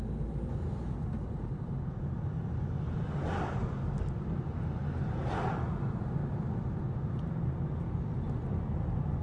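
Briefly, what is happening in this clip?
Steady road and engine noise heard from inside a moving car, deep and rumbling.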